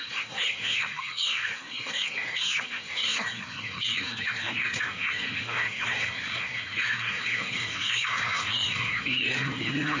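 Kampung (Indonesian native) chickens calling over and over in short calls, several a second, many falling in pitch, while they are caught and held upside down by the legs. A faint steady low hum comes in about three and a half seconds in.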